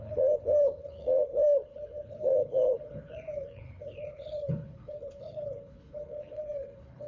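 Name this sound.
dove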